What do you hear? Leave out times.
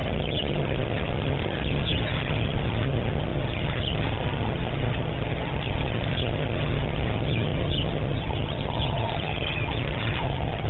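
Bush ambience under a steady hiss and low hum, with scattered high bird chirps.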